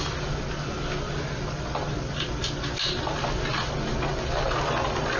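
A few faint, sharp knocks and clicks at irregular intervals, the strongest right at the start and another about two and a half seconds in, over a low steady hum.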